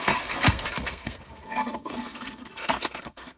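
Hands handling a small coated-canvas pouch and its metal chain strap, working the chain's clasp: irregular rustling and scraping with small metal clicks, and a low thump about half a second in.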